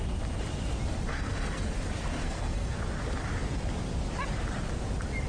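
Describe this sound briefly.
Gulls giving a few brief, scattered calls over a steady low rumble.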